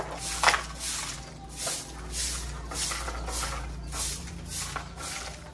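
Broom sweeping dust and grit across concrete ground, swishing strokes close to two a second that stop near the end.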